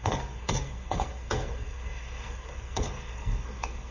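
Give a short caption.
Metal spatula scraping and knocking against a wok as sliced vegetables are stir-fried, over a steady sizzle from the hot pan.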